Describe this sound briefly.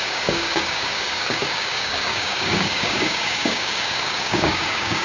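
Sliced potatoes and onions sizzling in hot oil in a skillet, a steady frying hiss, with a spatula scraping and knocking against the pan now and then as they are turned.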